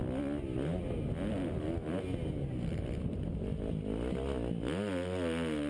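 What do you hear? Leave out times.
Motocross dirt bike engines revving hard, their pitch climbing and dropping again and again as the bikes accelerate, shift and back off.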